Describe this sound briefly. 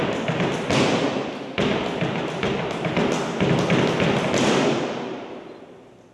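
Flamenco footwork.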